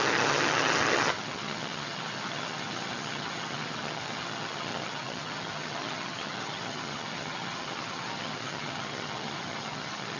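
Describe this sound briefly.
Water splashing and cascading over rocks in a landscaped artificial stream, a steady loud rushing.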